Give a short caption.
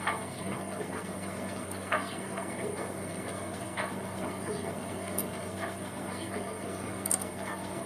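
Metal shaper starting up.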